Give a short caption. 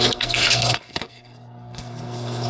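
Rustling and handling of a fabric and vinyl motorcycle seat cover as it is turned inside out, with a few clicks.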